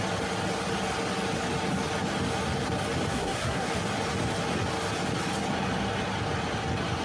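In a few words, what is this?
lathe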